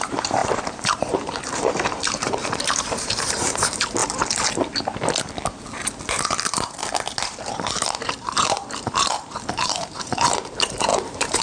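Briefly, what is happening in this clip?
Close-miked chewing and crunching of cooked black tiger prawns, mixed with the crackle of the prawn shells being cracked and peeled apart by hand: many quick, sharp crunches and clicks throughout.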